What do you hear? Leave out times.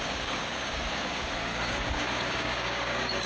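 Bulldozer's diesel engine working.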